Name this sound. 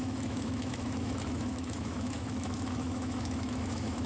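car engine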